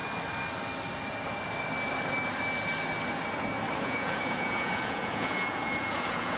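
The CFM56-3 turbofan engines of a Boeing 737-300 on final approach. They give a steady jet roar with a thin high fan whine that slowly falls in pitch, growing a little louder about one and a half seconds in.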